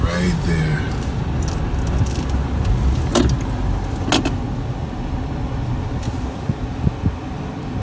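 Car cabin at low speed: a steady low engine and road rumble as the car rolls through a stop, with a man's voice briefly at the start. Two sharp clicks come about a second apart near the middle.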